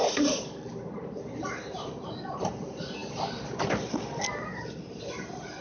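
A few light clinks of a spoon against a metal mixing bowl as muffin batter is spooned out, with a cluster of taps near the end and one brief ring.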